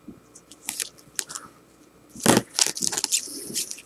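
Plastic card sleeves rustling and clicking as a stack of sleeved trading cards is thumbed through by hand. A sharp knock comes about two seconds in, followed by a second of crinkly sliding and ticking.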